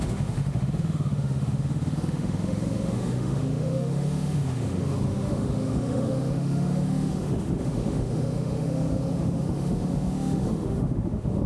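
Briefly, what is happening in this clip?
Kawasaki Z650's parallel-twin engine running steadily under way.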